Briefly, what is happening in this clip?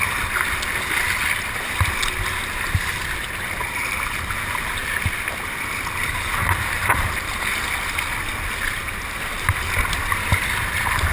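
Water sloshing and splashing around a kayak in rough water, a steady wash with scattered sharp knocks.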